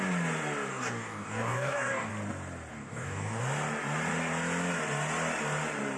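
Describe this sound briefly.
Lada Niva's four-cylinder engine being revved hard again and again, its pitch climbing and dropping in repeated surges.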